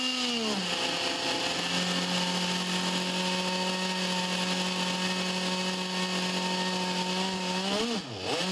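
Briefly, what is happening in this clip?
Webra 61 two-stroke glow engine on a tuned pipe, driving a RamTec ducted fan with a cut-down RK40 rotor, running hard on a test stand.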